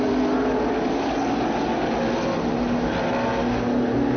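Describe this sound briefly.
NASCAR stock cars' V8 engines running on the track: a steady drone of several engines at once, their pitches slowly rising and falling as the cars pass.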